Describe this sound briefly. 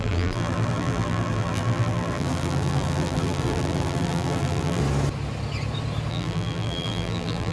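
A motor vehicle's engine running steadily with a low hum, its sound shifting abruptly several times.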